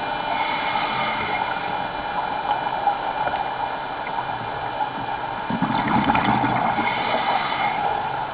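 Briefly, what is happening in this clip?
Scuba breathing heard underwater.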